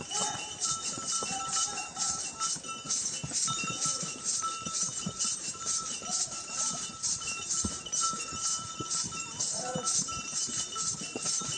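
A ridden horse's hooves clip-clopping, with the bells on its harness jingling in time with its steps, about three jingles a second, and a steady ringing beneath.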